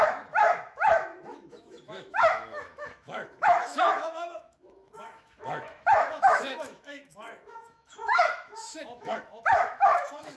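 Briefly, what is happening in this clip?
A Belgian Malinois barking repeatedly in quick runs of short barks, on the bark command it is being trained to obey.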